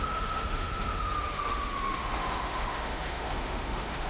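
A distant emergency-vehicle siren: one faint long tone that holds, then slowly falls in pitch from about a second in, over a steady background hiss.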